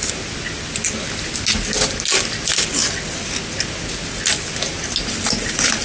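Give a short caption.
Masking tape and paper masking being peeled off a freshly spray-painted plastic model ship hull: crackly tearing and crinkling in irregular spurts.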